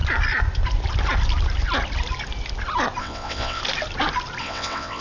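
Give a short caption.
Ducks calling and dabbling around a shallow plastic kiddie pool, with scattered short quacks and splashes throughout.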